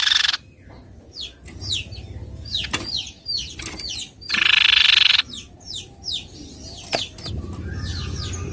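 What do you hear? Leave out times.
Crescent-chested babbler (tepus pipi perak) calling.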